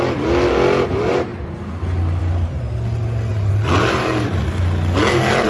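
Monster truck engines running with a steady low drone, revved up and down several times: in the first second or so, again about four seconds in, and near the end.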